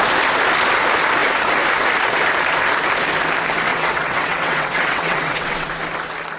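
Audience applauding steadily, cutting off abruptly near the end, with a faint steady low hum underneath.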